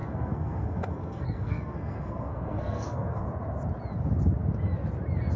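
Outdoor ambience beside a road: a steady low rumble, with a few faint short bird calls.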